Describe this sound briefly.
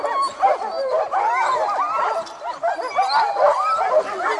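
A pack of sled dogs yelping, whining and howling all at once: many overlapping rising and falling yips with no pause.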